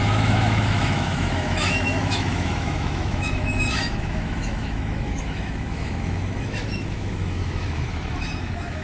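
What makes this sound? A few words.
tractor engine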